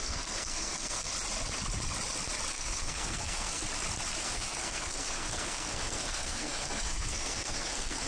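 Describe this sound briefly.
Steady rush of a waterfall.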